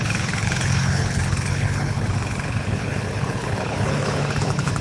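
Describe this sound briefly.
Messerschmitt bubble cars driving past one after another, their small two-stroke engines buzzing. The sound swells and fades several times as each car goes by.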